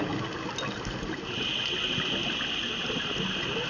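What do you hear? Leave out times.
Scuba diver breathing through a regulator underwater.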